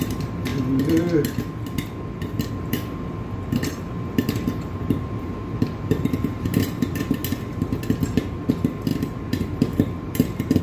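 Popcorn kernels popping in a lidded saucepan, sharp pops scattered at first and coming thicker in the last few seconds.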